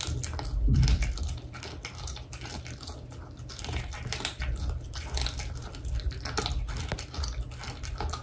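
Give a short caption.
A cat chewing and crunching a raw duck foot, a run of short irregular crunches and clicks.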